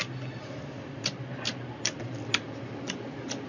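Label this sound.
slime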